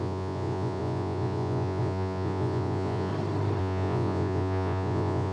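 Boxford lathe running steadily, its motor and spindle giving an even hum.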